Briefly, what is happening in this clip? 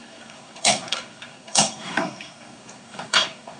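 Husqvarna 55 chainsaw's recoil starter pulled several times in groups, the rope whirring out and the engine turning over fast without firing, with small clicks of handling between pulls. It won't catch because the ignition gives no spark.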